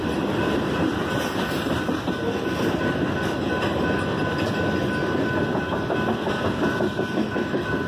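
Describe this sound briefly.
Freight train of tank cars rolling past: a steady rumble of steel wheels on rail, with stretches of rhythmic clickety-clack as the wheels cross rail joints. A faint steady high tone runs underneath.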